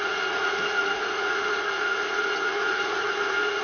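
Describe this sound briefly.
Electric motor driving a hydraulic oil pump on a test bench, running at a steady speed: a steady whine of several pitches over a hiss, with no change in speed.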